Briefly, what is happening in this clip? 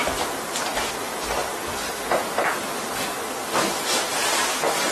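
Soft footfalls on tatami and rustling cloth as folded kimono are carried in and laid on a low wooden table, with a few light knocks spread through.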